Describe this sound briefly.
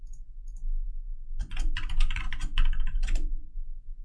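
Typing on a computer keyboard: a few separate clicks.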